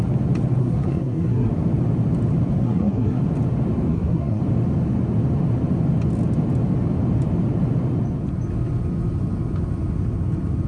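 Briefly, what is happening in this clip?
Airbus A330 cabin noise on descent: a steady rush of jet engines and airflow heard from a window seat beside the wing.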